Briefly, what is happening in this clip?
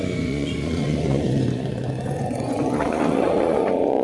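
CFMoto CL-C 450 parallel-twin motorcycle engine pulling away from a stop and accelerating.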